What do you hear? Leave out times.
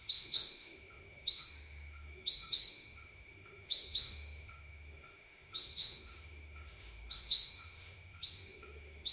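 Sunbird call.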